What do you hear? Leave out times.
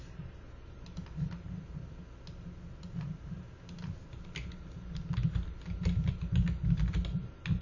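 Typing on a computer keyboard: irregular bursts of keystrokes with short pauses between, entering words. Dull low thuds come in clusters among the keystrokes and are the loudest parts.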